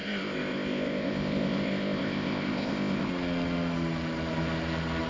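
Small brushless motor spinning a cut-down 8x4 inch APC propeller at full throttle on solar power: a steady motor hum and whine. Its pitch falls, gradually from about one and a half seconds in and more around four seconds in, as the motor slows under finger friction pushed past the solar panel's maximum power point.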